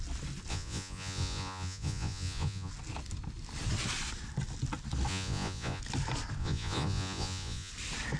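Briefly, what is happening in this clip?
A five-wire plastic harness connector being worked loose by hand from a first-generation Ford Explorer's 4x4 module and unplugged: irregular clicks, taps and scrapes of plastic, over a low steady rumble.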